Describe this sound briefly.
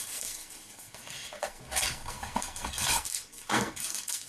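Hands opening a cardboard trading-card box and tearing open the foil pack inside: crinkling, rustling foil and small clicks.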